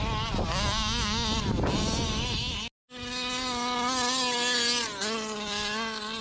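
Radio-controlled car motor buzzing at high revs, its pitch wavering as the throttle changes. After a sudden cut about two and a half seconds in, a motor holds a steadier high buzz.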